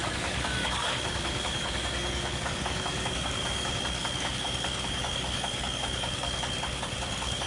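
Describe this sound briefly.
Diesel engines running steadily: the exposed single-cylinder diesel of a three-wheeled công nông truck and a mini excavator working beside it. A steady high whine runs through most of it, with a few short rattling bursts.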